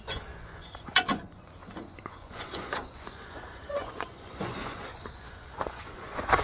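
A steel pin with a ring clip is pulled from a bracket on a compact tractor's front grille guard, clinking sharply once about half a second in, followed by light knocks of hands on the metal guard. This frees the guard so the hood can be opened to reach the radiator screen.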